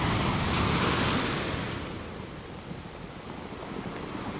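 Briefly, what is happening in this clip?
Sea water washing onto a rocky shore.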